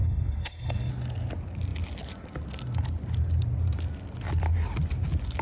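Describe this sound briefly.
Packaging being handled while a cardboard box is opened and a bubble-wrapped phone screen assembly is lifted out: plastic crinkling and rustling.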